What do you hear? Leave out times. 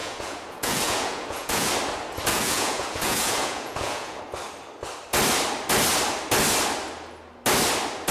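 Pistol shots fired in quick strings of two and three, about two dozen in all, each with a ringing echo tail, broken by short pauses between strings.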